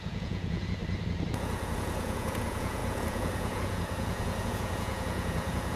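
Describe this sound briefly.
Honda Africa Twin parallel-twin motorcycle engine running steadily at low speed, carrying two riders.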